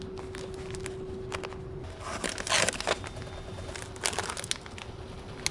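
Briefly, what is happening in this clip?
Plastic packaging crinkling and crackling in several bursts as wrapped packs are picked up and handled, over a steady hum.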